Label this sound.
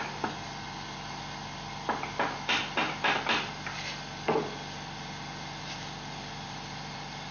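hammer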